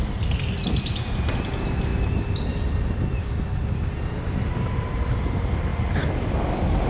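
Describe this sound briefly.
Go-kart running at speed on an indoor track, heard from on board as a continuous low rumble with a faint steady motor tone.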